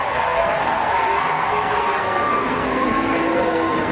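Large audience cheering and applauding steadily, a dense mix of clapping and many voices calling out together.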